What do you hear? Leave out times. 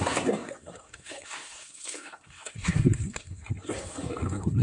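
Sea water sloshing and slapping against the hull of a small wooden boat, in uneven surges with scattered knocks.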